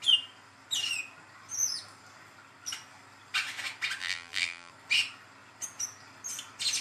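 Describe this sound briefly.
Young male brown-throated sunbird (wiceh trotol) singing its rapid 'ngeriwik' twitter: quick high chirps and short downward-sliding notes in busy bursts, with brief pauses between them.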